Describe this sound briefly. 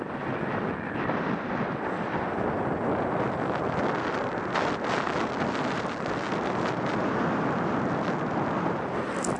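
Steady rush of wind on the microphone of a skier's camera moving fast downhill, mixed with skis hissing and scraping over packed snow.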